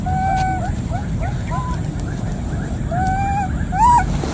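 Baby macaques calling: a string of short rising squeaks, a few a second, with longer drawn-out coos near the start and about three seconds in, and a louder arched cry about four seconds in. A low steady rumble runs underneath.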